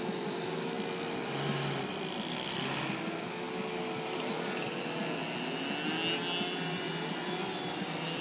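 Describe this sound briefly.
Several radio-controlled 3D profile aerobatic planes hovering together, their propellers and motors making an overlapping buzz whose pitches keep rising and falling as the throttles are worked to hold the hover.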